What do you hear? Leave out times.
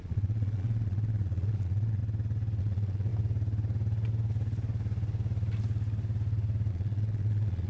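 Small ATV engines running steadily at trail speed, one low, even engine note.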